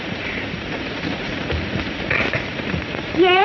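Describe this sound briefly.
Voices talking in quick short bursts.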